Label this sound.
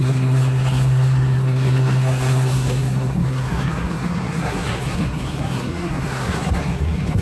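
lake waves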